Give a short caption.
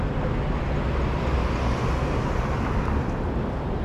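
Street traffic with wind rumble over the microphone as the e-bike rides along a city street: a steady low rumble with cars passing.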